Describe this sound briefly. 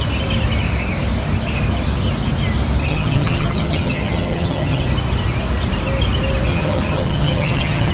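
Many small birds chirping over a steady low rumble of city traffic, with a thin steady high tone underneath.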